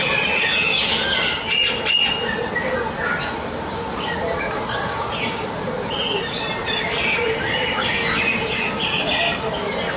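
Small birds chirping and calling, many short high notes one after another, with one louder sharp call about one and a half seconds in.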